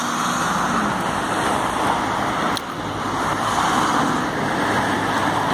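Road traffic on a city street: cars driving past, a steady rush of tyres and engine noise.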